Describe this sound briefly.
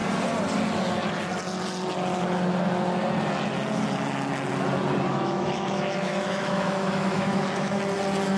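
A pack of dirt-track stock cars racing, several engines running at once. Their overlapping pitches rise and fall as the cars accelerate down the straights and lift for the turns.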